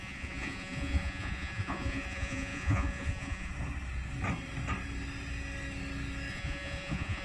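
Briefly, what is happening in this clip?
Kobelco SK200 hydraulic excavator's diesel engine running steadily under digging load, with a hydraulic humming tone that comes and goes as the boom and bucket move. Several sharp knocks of the bucket digging into hard soil.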